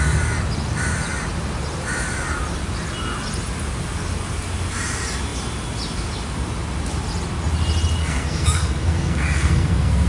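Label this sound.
crow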